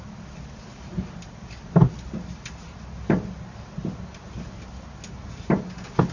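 About five soft, irregular knocks over a low steady hum.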